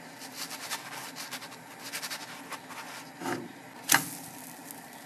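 Pancake batter cooking in a hot buttered pan: a soft steady hiss with scattered fine crackles, and a few louder sharp clicks about three to four seconds in.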